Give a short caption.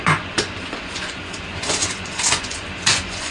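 Plastic shrink-wrap being torn and peeled off a trading-card box, crinkling in short, irregular crackles.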